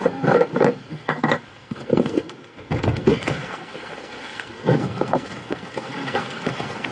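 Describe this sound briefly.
Potatoes being washed by hand in a metal pot of water: water sloshing and splashing, with potatoes and pot knocking and clinking in irregular bursts.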